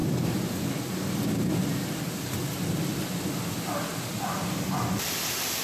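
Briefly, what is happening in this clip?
Heavy rain pouring down.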